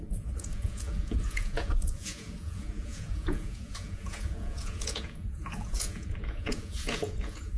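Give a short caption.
Close-miked chewing of cooked peeled shrimp: soft wet mouth sounds with many small clicks and smacks.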